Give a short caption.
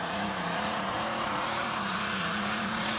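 Modified Farmall pulling tractor's engine at full throttle, dragging a weight-transfer sled.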